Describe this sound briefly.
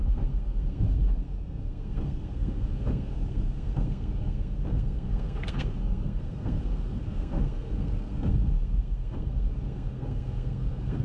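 Acura MDX driving on a rain-soaked road, heard from inside the cabin: a steady low rumble of tyres and car, with rain ticking on the windshield.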